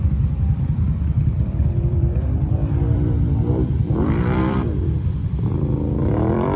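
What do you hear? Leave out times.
ATV engines running with a heavy, steady rumble.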